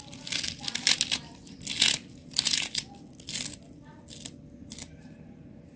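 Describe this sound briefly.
Small serrated knife slicing through a handful of wet fresh spinach leaves and stems held in the fingers.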